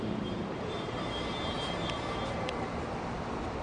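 Steady outdoor background rumble and hiss, like distant street traffic, with a couple of faint clicks.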